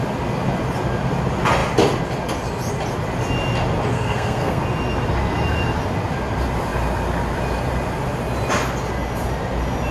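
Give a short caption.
Forklift working beside a truck: a steady low motor hum, its reversing alarm pipping in two stretches, and several loud knocks as it handles the pallets.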